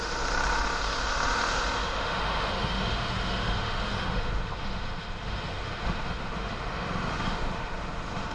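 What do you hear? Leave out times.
Dirt bike engine running while riding, its note rising and falling several times as the throttle opens and closes, over a steady low wind rumble on the microphone.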